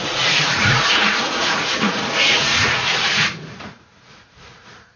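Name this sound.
steam cleaner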